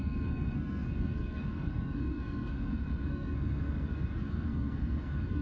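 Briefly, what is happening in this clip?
Jet airliner's turbofan engines at climb power during the climb after takeoff, heard inside the cabin over the wing. It is a steady, loud low rumble with a constant high whine of several tones.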